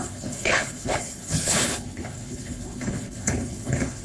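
Steel ladle scraping and clinking against a metal kadhai while stirring crumbly zunka (gram-flour pitla): a few separate scrapes, the longest and loudest about one and a half seconds in.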